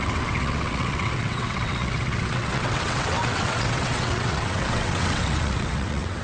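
A bus engine running low and steady as the bus creeps slowly past close by in heavy road traffic, with road noise swelling in the middle; the engine hum fades near the end.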